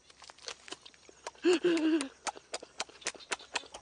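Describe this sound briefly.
Close-up eating sounds: irregular wet lip smacks and chewing clicks as a person bites and chews roast duck meat off the bone.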